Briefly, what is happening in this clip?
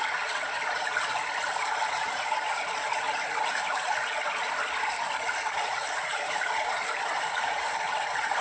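Rocky stream rushing and splashing over boulders in small cascades: a steady, dense, crackling wash of water with no pauses.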